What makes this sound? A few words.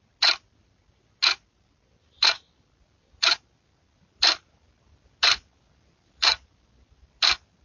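clock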